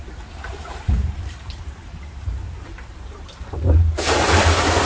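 Water being poured from a container into a barrel: a loud gush that starts about four seconds in and lasts about a second and a half. Before it there is only a faint low rumble and a single knock about a second in.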